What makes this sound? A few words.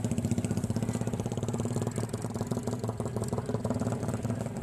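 motorcycle engine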